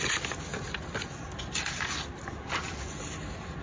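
Scissors cutting through paper: a few short snips and rustling of the sheet, the sharpest just before two seconds in.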